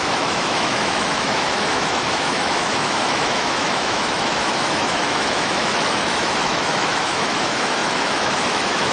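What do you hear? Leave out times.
Whitewater rapids rushing, a steady loud hiss of churning river water.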